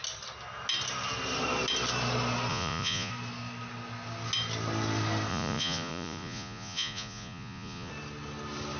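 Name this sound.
spanner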